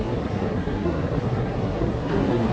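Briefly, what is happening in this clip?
Surf washing onto a sandy beach, with wind rushing across the microphone in a steady noise.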